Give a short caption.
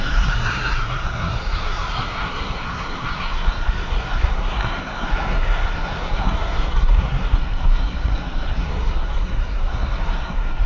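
Airbus A321 jet engines at taxi power as the airliner rolls past.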